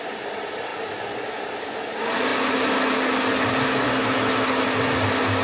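Hair dryer switched on and blowing a steady rush of air. About two seconds in it steps up louder, and a steady low hum comes in.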